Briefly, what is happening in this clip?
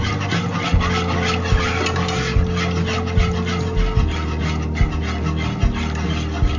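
Wire whisk beating a flour-thickened sauce in a nonstick skillet, in quick repeated strokes that scrape against the pan.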